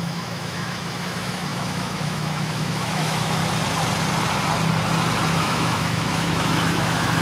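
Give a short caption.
A motor engine running steadily with a low hum.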